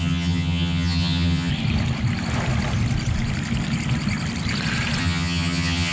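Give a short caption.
River water trickling and lapping against a kayak, low and steady.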